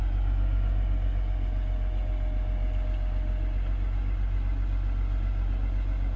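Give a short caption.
Heavy earthmoving machine's diesel engine running steadily with a low, even rumble.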